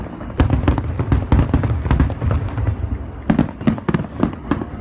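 Fireworks going off: a quick irregular run of sharp cracks and bangs, a brief lull about three seconds in, then a few more reports before they thin out near the end.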